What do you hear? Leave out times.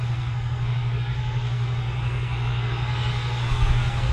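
Big articulated farm tractor's diesel engine running steadily with a deep, even note.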